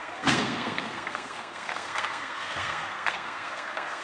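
Ice hockey play in an ice rink: skates scraping on the ice with a sharp knock of stick or puck about half a second in, and a fainter one at about three seconds.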